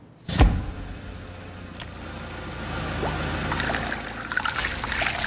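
Liquid pouring into a drinking glass, the splashing and trickle growing louder a few seconds in, with a steady low hum underneath. There is a single sharp knock about half a second in.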